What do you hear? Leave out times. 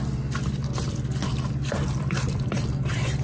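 Wooden spoon stirring a thick rice and ground-turkey filling in a metal pot, with about six sharp knocks of the spoon against the pot at uneven intervals. A steady low hum runs underneath.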